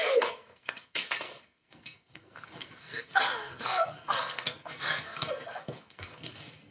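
A girl laughing, in pitched, breaking bursts, with a sharp click about half a second in.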